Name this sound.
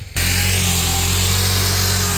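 motorcycle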